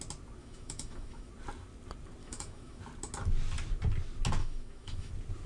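Typing on a computer keyboard: irregular keystroke clicks spread through, the loudest about four seconds in.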